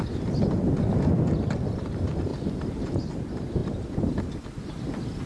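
Uneven low rumble of wind and handling noise on the camcorder's microphone, loudest about a half to one and a half seconds in, with scattered light knocks.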